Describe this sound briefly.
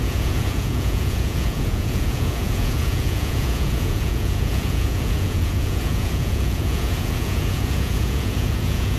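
Heavy rain on a moving vehicle, heard from inside the cab: a steady, loud hiss of rain and road spray over a low rumble of road and engine.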